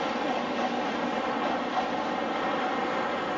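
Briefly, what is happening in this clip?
Network Rail New Measurement Train, an HST with Class 43 diesel power cars, running past.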